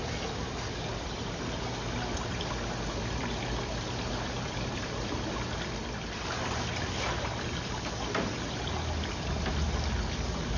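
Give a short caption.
Water running and trickling steadily into live-bait tanks.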